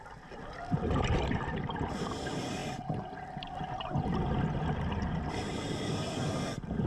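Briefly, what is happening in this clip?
Scuba diver breathing through an Atomic regulator underwater.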